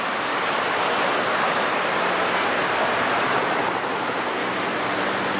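Steady, loud wash of vehicle traffic and engine noise, with a low steady hum coming in near the end.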